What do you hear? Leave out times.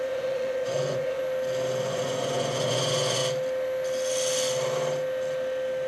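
Wood lathe running with a steady motor whine while a small shop-made turning tool cuts a spinning wooden spindle. The scraping hiss of the cut comes and goes in passes and eases off briefly a few times.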